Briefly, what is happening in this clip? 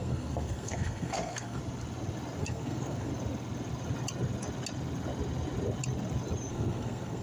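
A vehicle's engine runs steadily as it drives along a dirt road.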